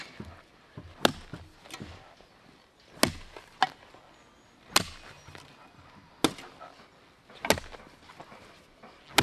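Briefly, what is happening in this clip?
Repeated chopping.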